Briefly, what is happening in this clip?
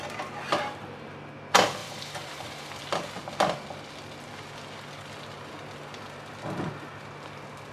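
Bread omelette sizzling steadily in a nonstick frying pan, while a metal spatula scrapes and knocks against the pan as the slice is flipped.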